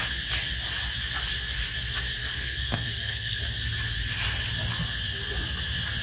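Steady insect chorus, crickets or cicadas droning at a constant pitch, over a faint low hum. A short, sharp high hiss comes about half a second in, with a few faint ticks later.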